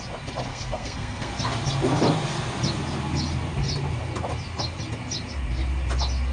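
A low rumble like a vehicle engine, stronger and deeper in the last second, under a steady run of short high chirps about two a second.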